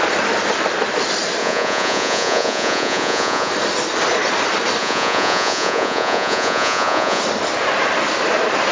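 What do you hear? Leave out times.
A freight train of railroad tank cars rolling steadily past, with continuous wheel-on-rail noise and repeated light clicks from the wheels.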